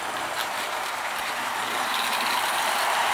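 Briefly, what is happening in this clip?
Marx 'Marxawatha' tinplate toy train running on three-rail O-27 track, its motor and gears whirring and its wheels rattling over the rails.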